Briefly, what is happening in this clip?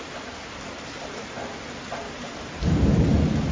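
Strong wind buffeting the camera's microphone in irregular low rumbling gusts over a steady hiss of wind and rain.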